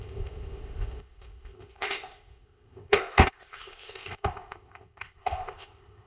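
A steady low hum that cuts off after about a second and a half. Then a run of sharp knocks and clicks with some water sloshing, from a whole chicken being handled in a pot of water and a knife cutting on a wooden board.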